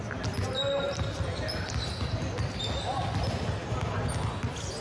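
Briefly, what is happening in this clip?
Volleyballs being struck and bouncing on a hardwood gym floor, many scattered thuds ringing in a large hall, mixed with indistinct voices of players.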